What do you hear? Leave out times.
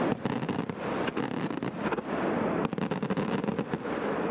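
Aerial fireworks display firing shells in rapid succession: a dense, continuous barrage of bursts with many sharp reports overlapping one another.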